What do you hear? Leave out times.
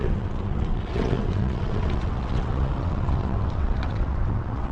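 Wind rushing over the microphone and tyres rumbling on pavement during a bicycle ride, with occasional light clicks.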